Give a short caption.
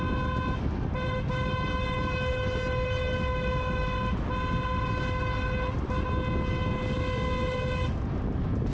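Car horn held down almost continuously in one steady, single-pitched blare, broken by a few brief gaps, over engine and wind rumble. It is honking at a slow car ahead to make it speed up and clear the road.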